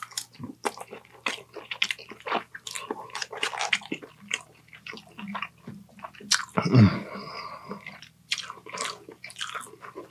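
Close-miked wet chewing and biting of a mouthful of takeout chicken and noodles, with dense irregular clicks and smacks. A short low hum from the eater, about a second long and the loudest sound, comes around seven seconds in.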